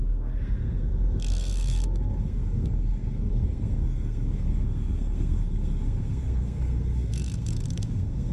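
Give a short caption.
Small boat's outboard motor running with wind rumbling on the microphone, while a conventional trolling reel is cranked to wind in a fish just hooked on a trolled lure. A few short bursts of hiss come and go.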